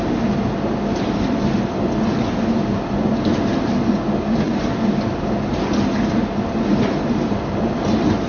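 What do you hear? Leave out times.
Washing machine running.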